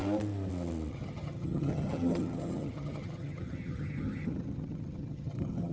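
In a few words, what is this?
car engine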